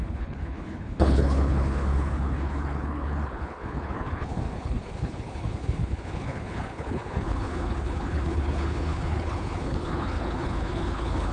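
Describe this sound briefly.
Road traffic: engines of passing vehicles, steady throughout.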